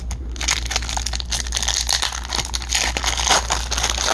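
Wrapper of a 1994 Fleer baseball card pack crinkling and tearing as it is ripped open by hand, with the loudest crackle near the end.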